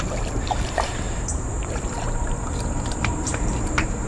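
A hooked channel catfish splashing briefly at the water's surface as it is lifted out, then a few light knocks and clicks as it is swung in on the line.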